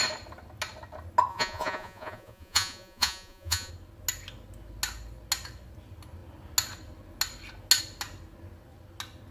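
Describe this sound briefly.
A spoon clinking against a glass bowl as bird's eye chilli chutney is stirred with coconut oil.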